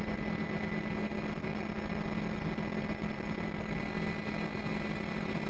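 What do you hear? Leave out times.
Steady, unchanging mechanical drone: a strong low hum with a few faint, steady whining tones above it.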